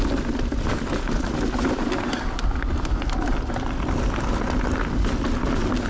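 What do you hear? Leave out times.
Mountain bike rolling over rocky singletrack: tyres crunching on loose stone, with frequent small knocks and rattles from the bike, and wind rumbling on the handlebar camera's microphone.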